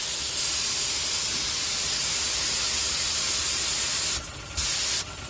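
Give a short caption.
High-pressure water jet from a plunger-pump pressure washer, spraying through a wheeled under-car wash attachment on the lance: a loud, steady hiss.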